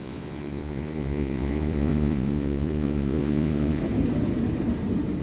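Double-deck electric intercity train (a V set) running alongside the platform: a low rumble of wheels and running gear that grows louder over the first two seconds and then holds steady as the carriages pass close by.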